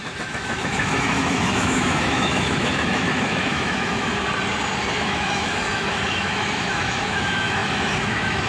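Freight train of coal gondola cars rolling past close by: a steady rumble and clatter of steel wheels on rail. It grows louder about a second in and then holds.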